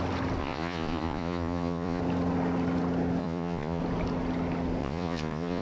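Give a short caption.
Ocean surf washing around a wading angler.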